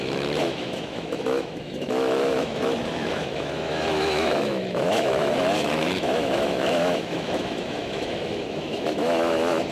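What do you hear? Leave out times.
Motocross dirt bike engine revving up and down over and over as the rider accelerates, shifts and backs off around the track, heard from the rider's helmet, with short sharp knocks scattered through.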